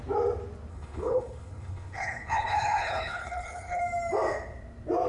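A rooster crowing: two short notes, then one long drawn-out call that sinks slightly in pitch, followed by two more short, sharp notes.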